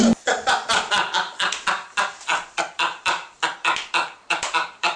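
A held, pitched sound cuts off abruptly just after the start. Then a young man laughs hard in a rapid string of short, sharp bursts, about four or five a second.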